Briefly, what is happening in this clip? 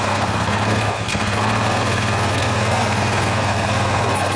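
ATV engine running under load while its front-end loader pushes and lifts snow, revving up and easing off in turn with the work.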